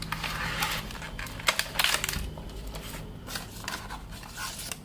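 Cardboard box and plastic packaging tray rustling and crinkling as a power bank's retail box is opened and the tray slid out, with a few sharper clicks about two seconds in.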